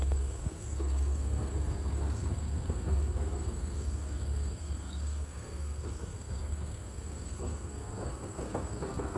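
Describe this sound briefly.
Outdoor ambience of insects singing: a steady, high-pitched, thin tone runs throughout.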